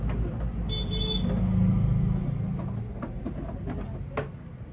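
Steady low electrical hum that swells for a few seconds and then eases, with a short high beep about a second in and a few light clicks.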